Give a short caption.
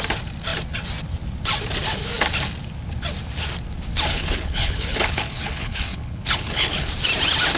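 Radio-controlled rock crawler (TLT chassis, Ford Courier body) climbing a boulder, its electric motor and drivetrain running in irregular bursts of throttle while the tyres scrub against the rock.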